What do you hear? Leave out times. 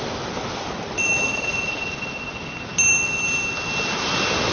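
Ocean surf washing onto a rocky shore, a steady rush.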